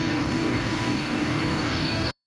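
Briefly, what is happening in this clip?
Woodworking machinery running steadily.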